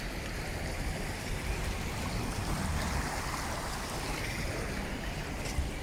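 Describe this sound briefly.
Shallow, clear city stream flowing over its stony bed: a steady murmur of running water.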